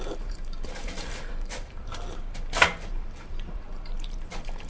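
Wet chewing, smacking and slurping of people eating steamed momo dumplings, with scattered clicks and crinkles of the aluminium foil under them. There is one sharper, louder click about three seconds in.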